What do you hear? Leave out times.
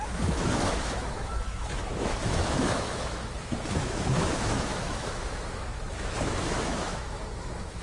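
Sea waves washing onto a beach.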